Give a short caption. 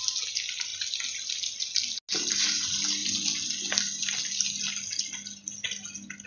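Onions, mushrooms and bacon sizzling and crackling in a frying pan.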